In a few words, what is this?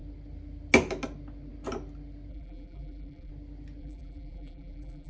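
spoon and jar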